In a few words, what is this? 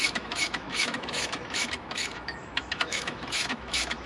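ratchet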